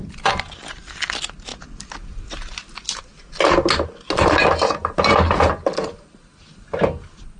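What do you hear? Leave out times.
Rough oyster shells clattering and knocking against each other and against an enamel pot as they are handled and put into it, with the clank of the pot's metal lid.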